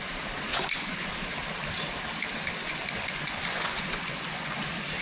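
Steady, high-pitched insect chorus of crickets or similar singing insects, with one sharp click about half a second in and a short run of light ticks in the middle.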